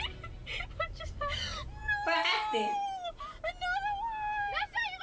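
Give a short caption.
Young women's high-pitched voices laughing and squealing without clear words.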